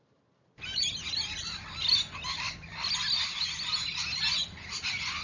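A flock of rainbow lorikeets chattering and screeching, many high calls overlapping into one dense racket that starts suddenly about a second in.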